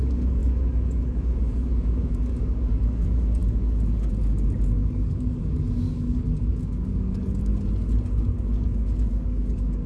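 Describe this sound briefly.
Mazda Roadster's engine and tyres rumbling steadily inside the cabin as the car rolls slowly along, the engine note shifting a little in pitch.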